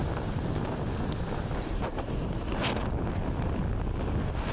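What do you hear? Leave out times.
Loud, steady wind rush buffeting the microphone of a handheld camera on a bicycle descending a hill at speed.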